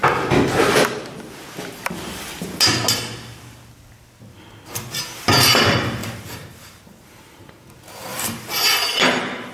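A steel carpenter's square and an MDF board being handled and slid against each other, heard as about four short bouts of rubbing a few seconds apart.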